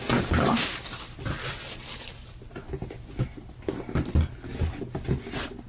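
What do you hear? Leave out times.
Clear plastic shrink-wrap being torn and peeled off a cardboard box, crinkling and crackling in irregular bursts, with a few light knocks as the box is handled.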